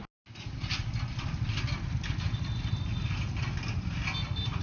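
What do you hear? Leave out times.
Tuk-tuk's motorcycle engine running as it rides along, with rattling and knocking from the carriage over a rough, potholed road.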